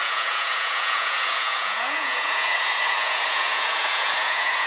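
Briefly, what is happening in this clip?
Hand-held hair dryer blowing steadily on a wet Lhasa Apso's coat, a constant rushing airflow over its motor's whine.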